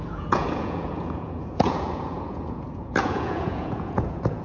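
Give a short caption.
A tennis serve and rally: the ball is struck by racquets and bounces on the court, about six sharp pops, each with a short echo in a large indoor hall.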